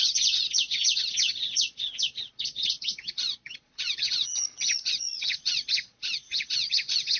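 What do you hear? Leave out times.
Ciblek (bar-winged prinia) singing in long, rapid chattering phrases of high, fast-repeated notes, with short pauses between phrases.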